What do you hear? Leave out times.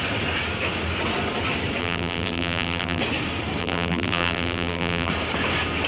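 Mehran Express passenger coaches running at speed, heard from an open coach window: a steady loud rumble and clatter of wheels on the track, with a faint high whine throughout.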